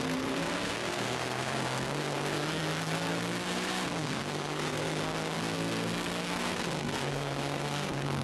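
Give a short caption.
1963 Ford Falcon Sprint race car's V8 engine under full throttle, heard from on board.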